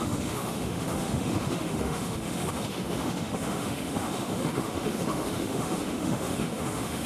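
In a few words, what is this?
steam whistle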